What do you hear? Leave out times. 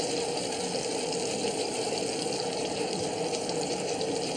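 Handheld gas blowtorch hissing steadily as it flames a pork-belly roll on a flat griddle, with the meat sizzling underneath.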